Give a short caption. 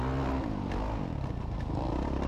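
Motocross bike engines running hard, their pitch climbing and dropping over and over as the throttle is worked and gears change.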